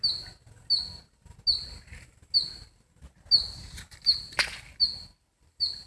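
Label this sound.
bird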